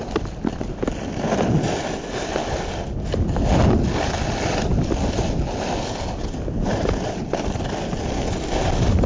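Skis sliding and turning down a packed snow slope, edges scraping the snow in swells every second or two, over heavy wind rumble on the microphone.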